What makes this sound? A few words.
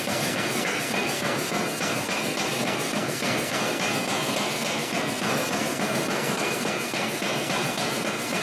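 power hammer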